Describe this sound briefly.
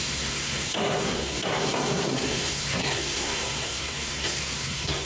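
Marinated pork loin sizzling on hot grill grates, with a steady hiss. Metal spatula and tongs click and scrape against the grates as the pieces are flipped.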